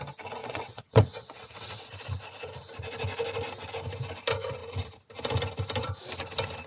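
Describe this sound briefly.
A small electric tool's motor running steadily with a scraping contact as it works over the metal frame and springs of a vintage rubber bicycle saddle.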